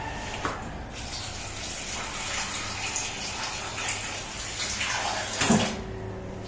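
Water running from a tap into a steel bowl of cut potatoes being rinsed of their starch. There is a brief knock near the end, and the water stops about five and a half seconds in.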